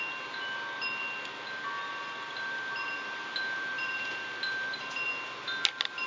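Wind chimes ringing: several held, overlapping tones of different pitches sounding one after another over a faint background hiss, with a couple of sharp light clicks about five and a half seconds in.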